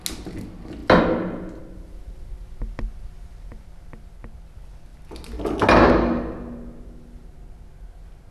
Sound effects > Objects / House appliances
Bomb shelter door closing
In the basement of our apartment building, there is a bomb shelter with heavy metal doors, kind of like submarine doors. This is the sound of it closing.
shelter, doors, opening, door, metal, heavy, closing